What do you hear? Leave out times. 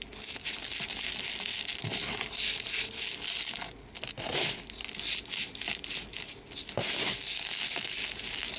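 Hands crushing and squeezing brittle dried chalk reforms: cornstarch and calcium carbonate blocks with gym chalk and bits of dried rose petals and leaves. They break into crumbs with a dense, continuous crackling crunch.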